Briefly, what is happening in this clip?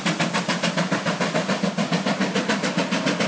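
Train pulling away from the bridge, the GWR Hall class steam locomotive Pitchford Hall working with rapid, even exhaust beats that fade slowly as it recedes.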